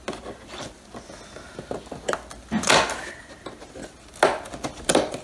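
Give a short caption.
Cardboard Advent calendar box being handled, its doors pressed and pulled open: several sharp taps and clicks with light rustling.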